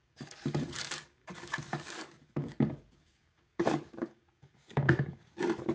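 Close handling noise: a run of rustles and light bumps as sneakers, their shoebox and its tissue paper are moved about near the phone's microphone, in several bursts with short pauses.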